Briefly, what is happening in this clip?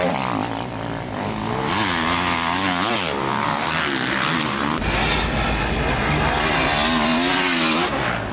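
Motocross dirt bikes racing past on a snowy track, their engines revving up and down again and again as the riders accelerate and change gear.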